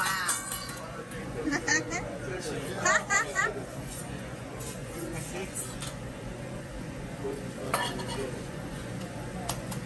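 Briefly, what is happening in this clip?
Metal spatula clinking and scraping on a steel teppanyaki griddle.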